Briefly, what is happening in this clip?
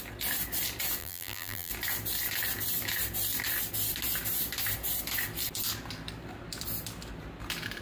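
Aerosol spray paint cans hissing in quick repeated short bursts.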